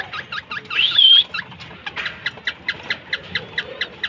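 Pet green parakeet chattering in a quick run of short chirps, about five a second, with one louder squawk about a second in.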